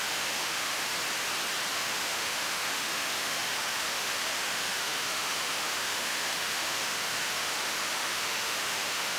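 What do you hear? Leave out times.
Korean launch vehicle's 7-tonne-class third-stage liquid-fuel rocket engine (kerosene and liquid oxygen) firing on a test stand during a long-duration hot-fire test.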